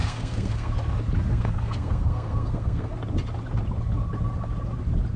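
Steady low rumble of an idling boat engine with wind buffeting the microphone. The splash of an anchor dropped over the bow trails off right at the start.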